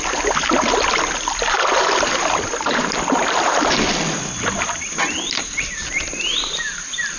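Sloshing and splashing of legs wading through shallow creek water, with a couple of sharp clicks about a third and two thirds of the way in. A quick series of short falling chirps follows near the end, over a steady high hiss.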